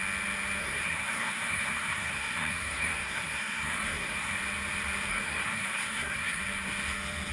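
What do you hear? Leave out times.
Stock outboard racing engine on an A-Stock hydroplane running hard, heard from onboard with wind and water noise.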